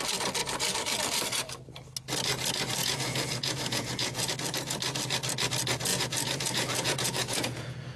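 Metal fuel lines on a diesel truck being cut through by hand: quick rasping, scraping strokes, with a brief pause a little over one and a half seconds in.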